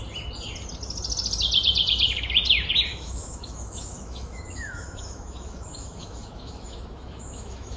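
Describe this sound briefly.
Birds calling and chirping in the surrounding trees over steady low background noise.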